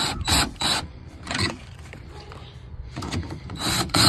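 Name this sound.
dent puller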